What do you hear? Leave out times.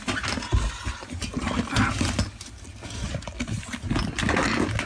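Plastic-coated nylon ducting rustling and crinkling while it is worked over a ventilator's metal housing and its cord is tied, with scattered clicks, knocks and a few dull thumps from the handling.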